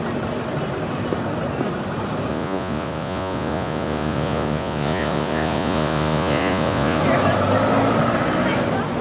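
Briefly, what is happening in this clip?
Street ambience.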